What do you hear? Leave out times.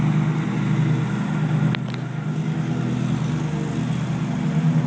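A motor running steadily with a low, even hum and a slow regular pulse.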